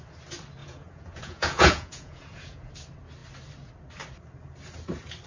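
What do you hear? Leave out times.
Cardboard box being handled and opened: scattered rustles and light knocks of cardboard.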